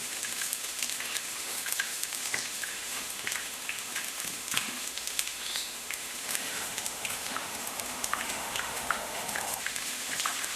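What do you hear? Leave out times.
Beer-battered fritters frying in a pan of hot oil: a steady sizzle full of small crackles and pops.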